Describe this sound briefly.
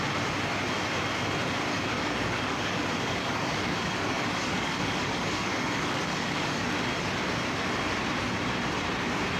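Ship's engine-room machinery running: a loud, steady drone and hiss with a faint constant hum in it.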